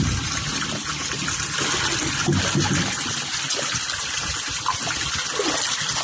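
Water trickling and pouring steadily, with two brief low thumps about two seconds in.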